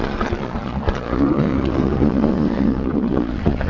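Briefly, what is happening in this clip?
Mountain bike riding down a dirt trail: wind buffeting the microphone over the rush of the tyres on dirt, with scattered knocks and rattles from the bike over bumps.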